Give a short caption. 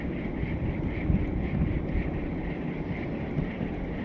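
Wind buffeting the microphone with an uneven low rumble, over a steady faint high buzz.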